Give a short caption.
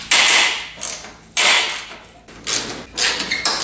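Cordless drill-driver backing out the screws that hold a car's plastic front bumper: short clicks and knocks of handling.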